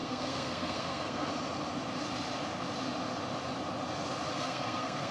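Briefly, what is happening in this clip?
Jet airliner engines running.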